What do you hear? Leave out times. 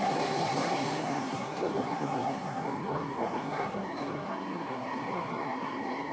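JR East E233-series electric train heard from inside the motor car MoHa E233-1226 while running.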